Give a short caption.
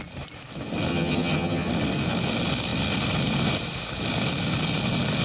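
Heated iron ball sizzling with a loud, steady hiss as water is poured onto it in a small glass and boils off as steam; the heat shock cracks the glass.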